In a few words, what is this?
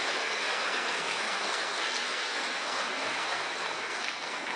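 applause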